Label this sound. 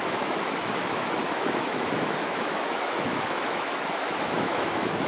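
ambient noise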